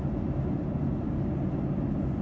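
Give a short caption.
Steady cabin noise of a Boeing 787 Dreamliner in flight: a constant low rush of engine and airflow noise, with a few faint steady tones above it.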